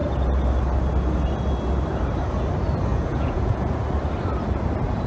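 Outdoor ambience: a steady low rumble under a thin, high, continuous insect trill.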